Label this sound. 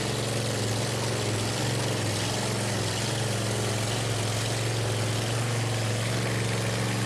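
pickup truck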